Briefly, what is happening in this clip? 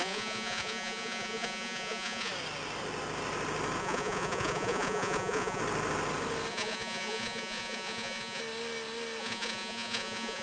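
Chainsaw making the felling cut in the trunk of a sycamore.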